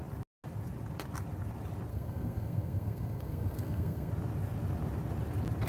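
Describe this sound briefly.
Steady low rumble inside a car's cabin, with scattered sharp clicks and knocks from the phone being handled.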